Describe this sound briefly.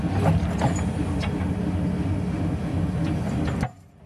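Engine of a wheeled construction machine running steadily, with a few sharp clicks or knocks.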